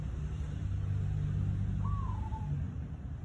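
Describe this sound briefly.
Zebra dove (perkutut) cooing.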